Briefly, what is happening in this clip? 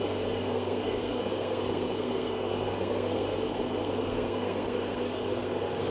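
Electric stand mixer whisking cake batter with a steady motor hum and whine.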